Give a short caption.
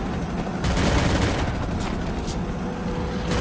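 Battle gunfire.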